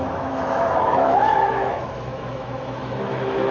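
Tesla Cybertruck being driven hard through a corner, its tyres squealing over road noise, loudest around the middle.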